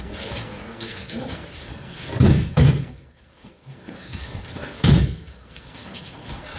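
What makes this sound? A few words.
body slam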